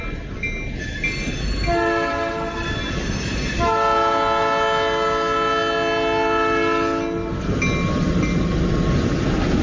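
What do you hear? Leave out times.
Freight locomotive's chord horn sounding a series of blasts at a grade crossing.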